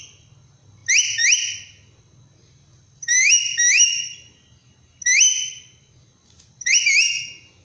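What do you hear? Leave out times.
Homemade bottle-cap capybara call blown to imitate a female capybara searching for her young.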